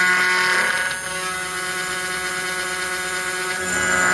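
PWNCNC 1.5 kW water-cooled spindle on a CNC router running with a steady whine while a quarter-inch carbide ball end mill cuts aluminum. The cutting noise swells in the first second and again near the end, a little chatter in the cut.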